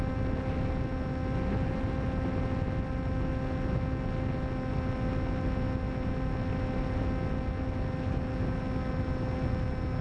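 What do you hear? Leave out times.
Electric motor and 10x6 folding propeller of an FX-61 Phantom flying wing, heard from the onboard camera: a steady whine at cruise throttle.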